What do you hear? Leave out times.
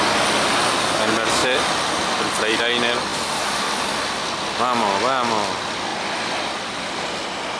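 Freightliner semi-truck pulling a dump trailer passing close by.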